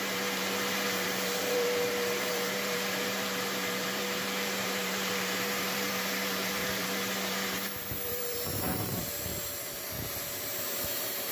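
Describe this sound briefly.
Angle grinder running steadily with a high motor whine while a steel knife blade is held against its spinning disc to sharpen the edge. The grinding hiss of steel on the disc changes several times as the blade is pressed on and moved along.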